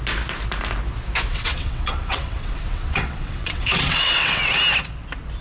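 Metal clinks of a socket and tool being handled. About three and a half seconds in, a cordless impact wrench runs for about a second on a 14 mm bolt, with a wavering whine, and stops suddenly.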